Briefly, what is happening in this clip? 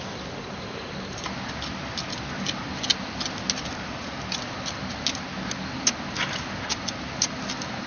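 Small metal knife blade stabbing and scraping into dry, stony soil during hand digging.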